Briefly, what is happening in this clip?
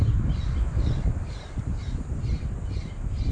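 Wind buffeting the microphone, the loudest sound.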